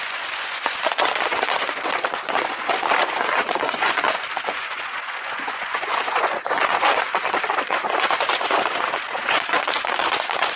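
Folding bicycle rattling and clattering as it rolls over the road, in irregular bursts of clicks and knocks that come and go over two long stretches, over a steady rush of riding noise.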